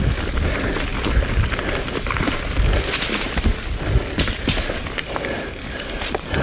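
Mountain bike riding down a dirt singletrack strewn with dry leaves: tyres rolling over leaves and dirt in a steady rushing noise, with frequent sharp clicks and clatters of the bike's chain and parts over bumps, and a low rumble of wind and rough ground at the handlebar-mounted microphone.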